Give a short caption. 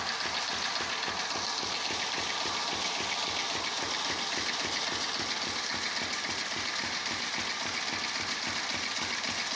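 Single-cylinder stationary diesel engine of a farm pump set running steadily, its firing beats coming at an even pace.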